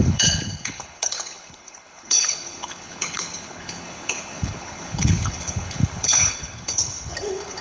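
Metal spoon scraping and clinking against a ceramic plate while scooping rice and curry, with a few sharp ringing clinks and two spells of low muffled thumping.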